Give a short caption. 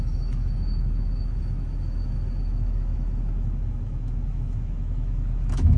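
Dual-rear-wheel pickup truck creeping forward at low speed, its engine and tyres a steady low rumble inside the cab.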